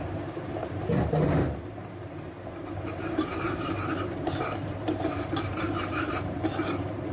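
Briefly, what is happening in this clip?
A steel ladle stirring thick masala gravy in a pressure cooker pot.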